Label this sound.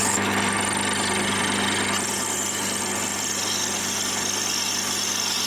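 metal lathe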